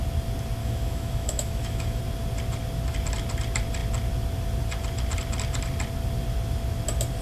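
Scattered clicks and scroll-wheel ticks from a computer mouse as files are scrolled through and selected, with a run of quick ticks in the middle, over a steady low hum.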